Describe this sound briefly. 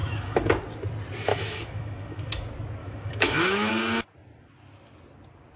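Electric mixer grinder running with its small steel dry-grinding jar, grinding whole cumin, carom seeds, black pepper and cloves into powder.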